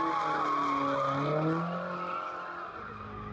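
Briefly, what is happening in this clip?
Audi A4 1.8T engine revving up and down as the rear tyres squeal through donuts.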